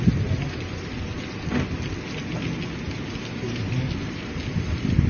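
Steady rain falling and splashing into shallow floodwater covering the ground.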